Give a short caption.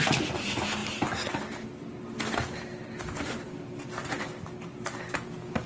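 A puppy scrambling and playing.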